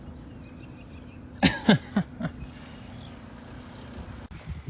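An animal calling: four quick, loud calls, each falling in pitch, over a steady low hum.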